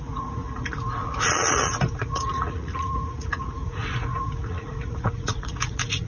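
Mouth sounds of eating a cherry-dipped soft-serve cone: a loud slurping bite into the hard cherry coating about one and a half seconds in, softer licking and chewing with small wet clicks, and another bite near the end.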